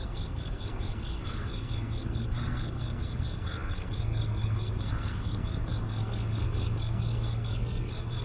Soundscapes > Urban
AMBSea-Summer Early Morning, Intracoastal Wateray shoreline, nearby bridge traffic, waves lapping, birds, insects, 6AM QCF Gulf Shores Alabama Zoom F3 with LCT 440 Pure
Early morning along the Intracoastal Waterway, Gulf Shores, Alabama. Distant bridge traffic, water lapping, birds, insects, 6:00AM
birdsong, bridge, crickets, field-recording, insects, intracoastal-waterway, morning, summer, traffic